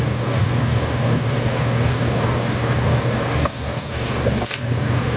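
Steady low mechanical hum over a constant noisy background, with two sharp clicks about three and a half and four and a half seconds in.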